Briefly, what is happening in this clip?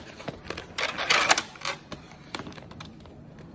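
A clear plastic takeout tray and its lid being handled and opened.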